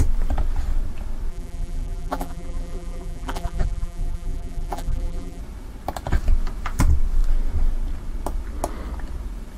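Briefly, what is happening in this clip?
Computer mouse and keyboard clicks, sparse and irregular, as spline points are placed and commands entered in drawing software.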